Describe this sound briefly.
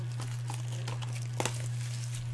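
Cellophane shrink-wrap on a trading card box crinkling as it is handled and unwrapped by hand, with a few sharp crackles. A steady low hum runs underneath.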